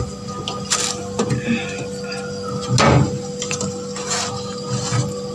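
Clicks and knocks of things being moved about inside an open refrigerator, with one loud knock about three seconds in, over a steady hum.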